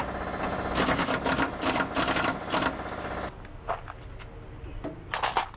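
Handheld electric power tool running hard against the steel front bumper of a truck, with a dense mechanical whirring that stops abruptly just under three and a half seconds in. A few light knocks and clicks of hand work on the fender follow.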